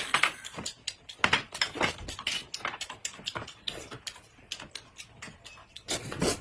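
Close-up eating noises: a man slurping and chewing noodles from a bowl of soup, irregular wet slurps and smacks, with a louder run of slurps about five and a half seconds in. A metal spoon stirs and ticks against a glass mug.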